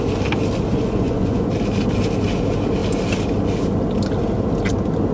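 Steady low rumble of background noise with faint, scattered small clicks.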